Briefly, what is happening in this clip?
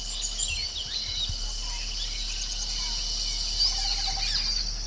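Wild birds calling from the trees.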